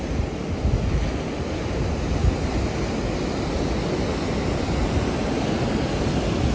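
Atlantic surf breaking over rocks and a sea wall: a steady roar of waves with no pauses, and gusty wind rumbling on the microphone underneath.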